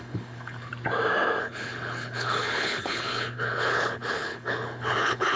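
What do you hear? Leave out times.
A man panting, wheezing and grunting with effort in irregular bursts, with rough scraping at dusty rubble.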